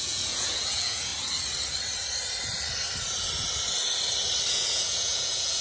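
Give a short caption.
Brazing torch burning with a steady hiss as a copper refrigerant line is silver-soldered onto a heat pump's service valve.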